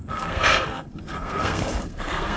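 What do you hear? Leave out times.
An HPI Venture FJ Cruiser RC rock crawler climbing over loose stones: its electric motor and geartrain whine faintly while the tyres crunch and scrape on gravel and rocks.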